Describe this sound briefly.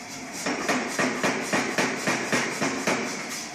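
100 lb Reiter air hammer striking a glowing bar of 1045 steel in runs of rapid blows.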